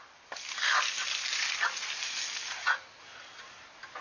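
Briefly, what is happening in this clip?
Steel hand trowel drawn over fresh, wet concrete in repeated strokes, a rasping scrape with each pass as the slab surface is finished by hand.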